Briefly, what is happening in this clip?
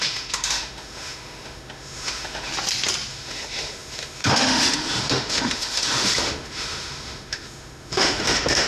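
A metal baking sheet and oven rack knocking and scraping as a tray of bagels is put into the oven. The sound comes in several bursts of clicks and clatter.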